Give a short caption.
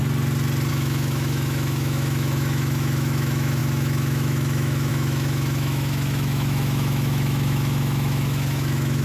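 Small water-pump engine running steadily on gas from an LPG cylinder, a constant low hum.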